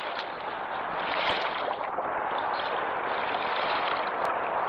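Steady wash of small waves lapping at the water's edge. It grows louder over the first second and then holds, with a few faint clicks.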